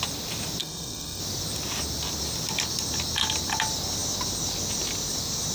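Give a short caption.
Insects chirring steadily in a high band, with scattered clusters of sharp clicks from a ratchet torque wrench tightening the sump bolts of a Briggs & Stratton mower engine to 90 inch-pounds.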